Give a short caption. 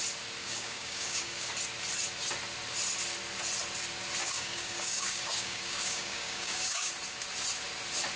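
Metal spatula scraping and stirring a thick chana dal paste around an aluminium kadai: a continuous run of rasping scrapes and light clicks against the pan.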